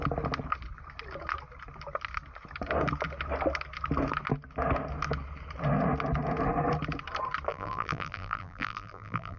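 Muffled sound picked up underwater: a steady low rumble with scattered sharp clicks and crackles, and muffled pitched drones that come and go for about a second at a time.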